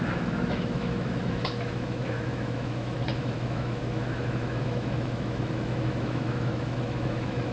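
A steady low mechanical hum under an even hiss, with a few faint ticks in the first half.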